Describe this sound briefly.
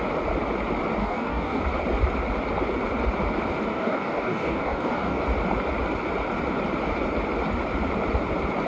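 Shallow snow-melt mountain creek babbling steadily over rocks.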